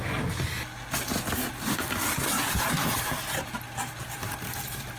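Cardboard shipping box opened by hand, its flaps and the paper and plastic packing inside rustling and scraping, with a few light knocks.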